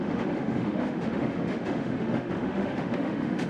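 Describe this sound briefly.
Long rake of steel mineral wagons in a freight train rolling past close by, their wheels clattering steadily over the rail joints.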